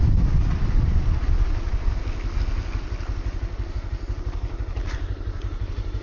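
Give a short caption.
A two-wheeler's small engine running while it is ridden.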